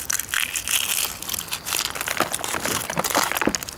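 Dry plant material crackling and crunching as it is handled, with two sharp snaps within the first second followed by a run of small crackles.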